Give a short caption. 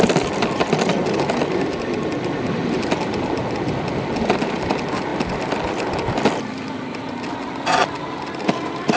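Riding noise from a Sur Ron X electric dirt bike on a rough dirt track: the tyres and chassis rattle over ruts and loose dirt, giving a steady rough rush with many small knocks.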